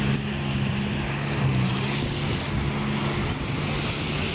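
Jet ski engine running steadily as it tows a banana boat, with the wash of small breaking waves around it.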